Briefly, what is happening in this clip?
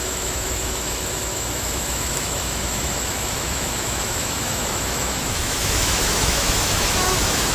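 Steady hissing background noise with no distinct events.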